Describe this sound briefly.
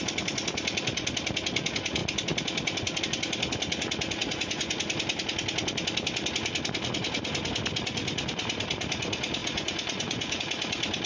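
Motorboat engine running steadily with a fast, even chugging.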